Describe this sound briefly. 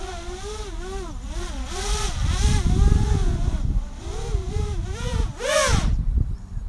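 A 3D-flying quadcopter's electric motors and propellers whine in flight. The pitch warbles up and down constantly as the throttle changes.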